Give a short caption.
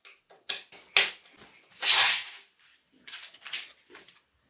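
Small magnetic balls clicking and clattering as sheets of them are handled, folded and snapped together. The sound comes as irregular sharp clicks, with a few longer rattling runs.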